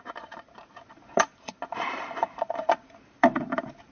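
A run of quick, irregular light clicks and taps, with a brief hiss about two seconds in.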